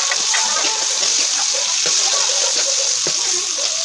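Oil sizzling steadily in a wok as sliced onion, garlic and chicken skin fry. A metal spatula clacks and scrapes against the pan several times as it stirs, loudest right at the start.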